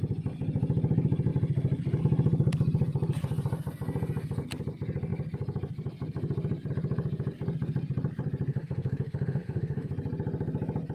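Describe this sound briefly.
Small boat engine running steadily as the boat moves along, with a few brief clatters.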